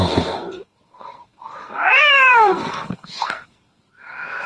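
Domestic cat meowing: one drawn-out meow about two seconds in that rises then falls in pitch, with a shorter rough sound at the start and brief cat noises near the end.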